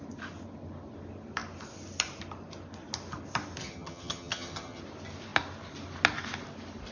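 A metal spoon clicking and scraping against a plastic sauce tub and a pizza pan while spreading pizza sauce on dough: about a dozen light, irregular clicks, the loudest about five and a half seconds in.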